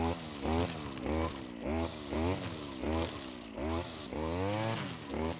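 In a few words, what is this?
string trimmer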